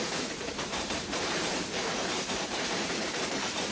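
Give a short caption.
Freight train cars rolling steadily past: a continuous loud rumble of steel wheels on rail, with frequent irregular clacks from the wheels.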